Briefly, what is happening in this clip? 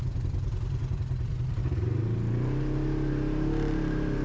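Off-road vehicle engine running continuously while riding a trail.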